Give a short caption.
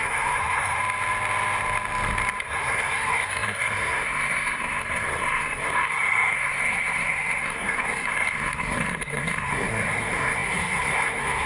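BMW 2002 race car's four-cylinder engine running hard at high revs, heard from inside the cabin. Its pitch climbs steadily and drops sharply a few times before climbing again.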